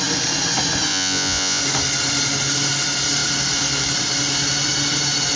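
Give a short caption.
A motor running steadily.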